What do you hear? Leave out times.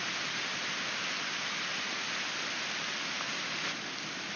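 Steady rain falling, an even hiss with a few scattered drip ticks.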